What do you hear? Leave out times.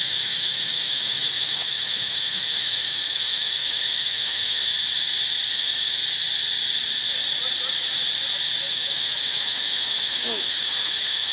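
A steady, shrill chorus of insects buzzing without a break.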